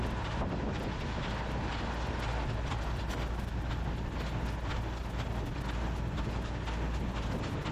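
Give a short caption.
Massey Ferguson 178 tractor running steadily under load as it pulls a New Holland Hayliner 317 small square baler that is baling hay, with many short clicks and knocks from the baler over the steady engine.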